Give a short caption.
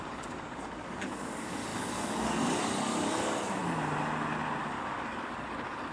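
Police cars passing at speed under blue lights, engine and tyre noise swelling and dropping in pitch as one goes by. Later a wailing siren rises and falls, fading away.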